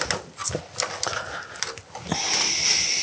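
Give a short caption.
Metal hand tools clicking and clinking against a stripped V8 engine block.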